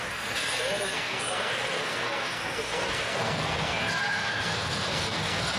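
Ice hockey game in an arena: spectators talking and calling out over the scrape of skates and scattered clicks of sticks and puck on the ice, with a steady crowd-and-rink din throughout.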